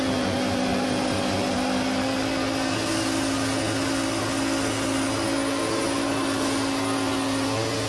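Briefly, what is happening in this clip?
John Deere X570 lawn tractor's V-twin engine running steadily at working speed, driving a front-mounted snowblower through wet snow.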